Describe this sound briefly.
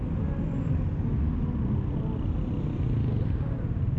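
Steady low rumble of road traffic, motor vehicles running continuously without any single distinct event.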